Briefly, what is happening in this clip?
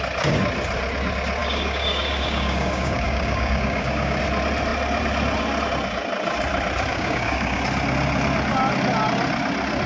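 Police van's engine running steadily.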